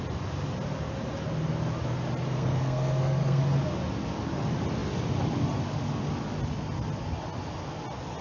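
Steady outdoor wash of surf and wind with road traffic. A passing vehicle's engine hum rises to a peak about three seconds in, then fades.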